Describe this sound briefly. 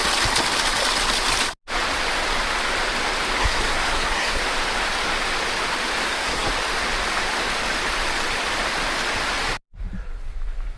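Mountain stream rushing and splashing over rocks and a small waterfall, a steady loud rush.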